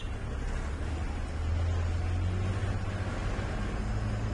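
A bus engine running with road noise: a steady low drone that grows louder about a second in.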